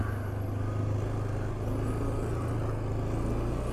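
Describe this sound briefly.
Yamaha Grizzly 450 ATV's single-cylinder four-stroke engine running steadily while the quad is ridden along a rough trail, a low engine rumble with an even hiss over it.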